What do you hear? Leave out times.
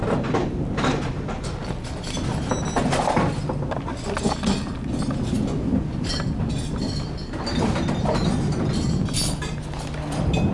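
Indistinct voices with scattered clinks of cutlery and dishes in a restaurant, over a steady low hum.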